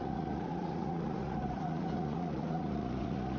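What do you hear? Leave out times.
Rental racing kart's engine heard onboard, running hard at racing speed, its pitch rising and falling as the driver accelerates and lifts.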